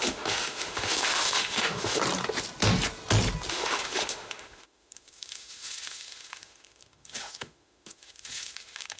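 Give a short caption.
Hands kneading and squishing a thick rainbow slime, loud and dense.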